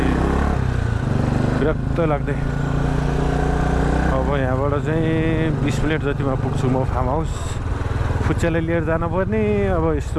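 Motorcycle engine running while riding, heard from the rider's seat, its steady drone shifting pitch a little about a second in and again midway.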